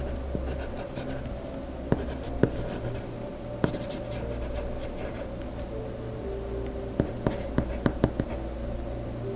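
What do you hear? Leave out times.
Soft-lead pencil writing on paper, faint.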